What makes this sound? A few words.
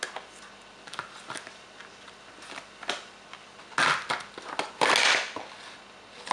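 crayons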